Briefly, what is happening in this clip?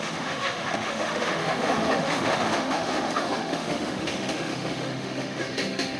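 Soviet L-class steam locomotive passing close by.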